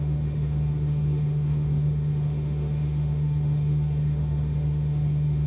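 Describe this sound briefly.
A Delta MD-90's tail-mounted IAE V2500 turbofans at idle, heard inside the cabin as a steady drone with one strong low hum.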